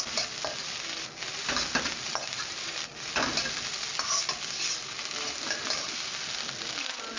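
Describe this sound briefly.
Shrimp and egg fried rice sizzling in a wok while a metal slotted spatula scrapes and knocks against the wok as the rice is stirred and tossed.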